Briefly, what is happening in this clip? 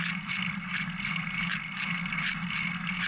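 Single-speed bicycle riding along a trail, heard through a camera mounted on its frame.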